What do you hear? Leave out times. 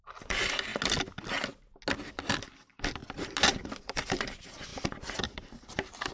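Handling noise from a handheld camera being moved about and set down: rustling and scraping with sharp knocks.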